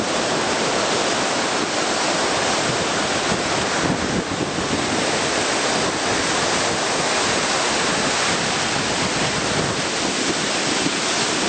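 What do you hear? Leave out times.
Hurricane-force wind buffeting the microphone over heavy storm surf washing up a sandy beach. It is a loud, steady rush of noise throughout.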